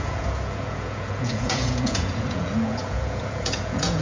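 A few faint clinks of a metal ladle against a stainless steel saucepan of soup stock, over a low steady hum. Two short low wavering murmurs come about one and a half seconds in and near the end.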